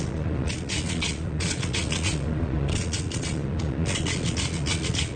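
Hand-twisted salt grinder grinding salt crystals: gritty crackling in short bursts as the top is turned back and forth, with a brief pause about halfway.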